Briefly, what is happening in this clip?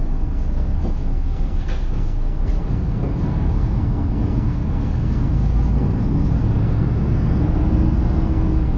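City bus running along the road, heard inside the cabin from the back seat: a steady low engine and road rumble.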